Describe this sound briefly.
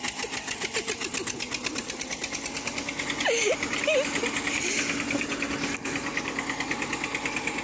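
Diesel farm tractor engine running with a fast, even beat as it pulls a trolley heavily loaded with sugarcane over soft ground.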